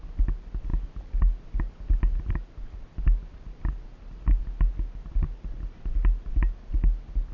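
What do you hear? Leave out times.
Icelandic horse's hooves striking a dirt trail in a quick, uneven run of sharp beats, heard from the saddle over a constant low rumble.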